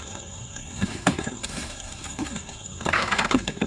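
Items knocking and clattering in a plastic storage bin as someone rummages through it, then a burst of plastic-bag crinkling about three seconds in as a bag is pulled out. A steady high insect trill runs underneath.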